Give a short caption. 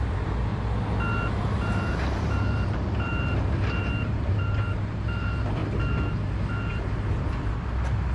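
Heavy diesel construction machinery, track excavators among them, running steadily with a deep engine rumble.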